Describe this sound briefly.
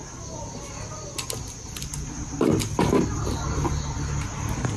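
Scattered light taps, clicks and scratches as a kitten bats and bites at a metal pen and paws the cardboard shoebox it sits on, some in quick clusters, over a faint steady high-pitched whine.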